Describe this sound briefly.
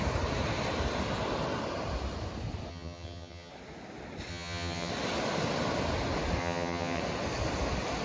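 Small Atlantic waves breaking and washing up a sandy beach.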